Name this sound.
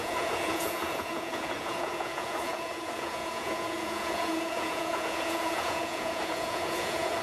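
freight train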